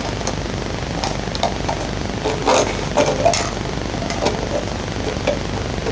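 Scattered light plastic clicks and knocks as the plastic cover of a Star Master night-light projector is handled and pushed onto it, the loudest knock about two and a half seconds in.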